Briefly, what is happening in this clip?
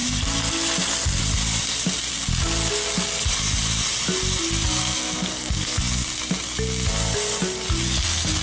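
Beef (a London broil) sizzling in hot oil and butter in a cast-iron skillet as its edges are seared, a steady frying hiss.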